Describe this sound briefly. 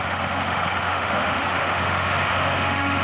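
Cessna 185 Skywagon's six-cylinder piston engine and propeller running at taxi power.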